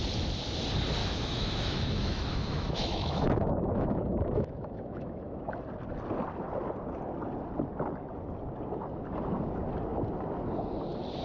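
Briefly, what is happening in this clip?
Sea water rushing and splashing around a surfboard-mounted camera, with wind noise on the microphone.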